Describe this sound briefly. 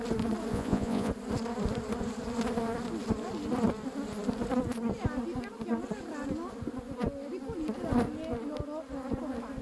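Honey bees buzzing around an open hive: a steady hum with individual bees flying close by, their pitch bending up and down, and many small ticks and knocks.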